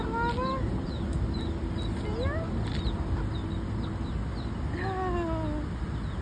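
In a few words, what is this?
chick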